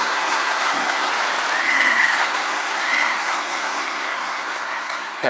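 A live audience applauding: a steady spread of clapping that tapers off near the end.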